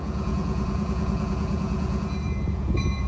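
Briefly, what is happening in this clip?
Passenger train standing at a station platform with its diesel locomotive idling in a low rumble.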